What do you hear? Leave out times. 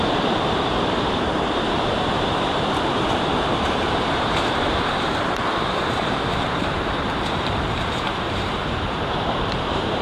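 Steady rush of ocean surf breaking on the beach, with wind on the microphone.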